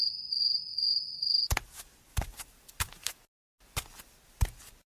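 A cricket chirring in a steady pulsing trill that cuts off suddenly about one and a half seconds in, followed by a run of about nine sharp taps with silence between them.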